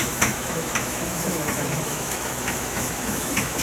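Chalk writing on a blackboard: irregular sharp taps and short scratches as the strokes go down, the two loudest in the first half-second.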